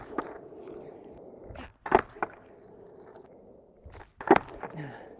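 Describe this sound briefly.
Freestyle skateboard's wheels rolling steadily on a concrete deck.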